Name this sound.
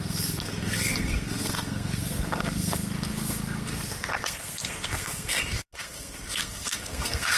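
rooster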